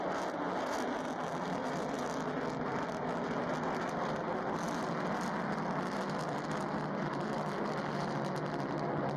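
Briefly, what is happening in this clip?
Rockwell B-1B Lancer's four General Electric F101 afterburning turbofans at full afterburner on the takeoff run and climb-out.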